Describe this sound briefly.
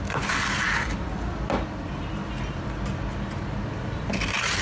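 Plastic ice cream scoop scraping and shaving frozen milk in a plastic container, in a few short gritty strokes.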